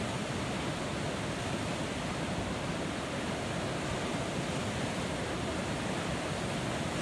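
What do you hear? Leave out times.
Whitewater river rapids rushing steadily, a continuous wash of churning water that stays even throughout.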